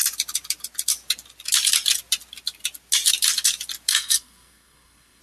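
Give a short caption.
Typing on a computer keyboard.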